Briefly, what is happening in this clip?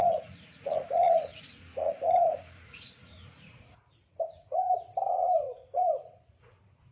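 Spotted dove (tekukur) cooing over and over, used as a lure call.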